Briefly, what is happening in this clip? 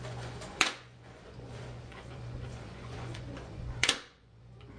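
Plastic snap clips of a Gateway NE56R27U laptop's LCD screen bezel clicking loose as the bezel is pried off by hand: a scattered series of sharp snaps.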